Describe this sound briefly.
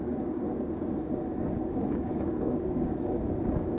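Steady engine and road noise heard inside a moving car through a dashcam's microphone.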